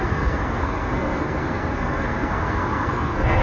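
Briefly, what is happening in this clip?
Airbus A380's four Rolls-Royce Trent 900 turbofans running as the jet taxis, a steady jet whine and rush.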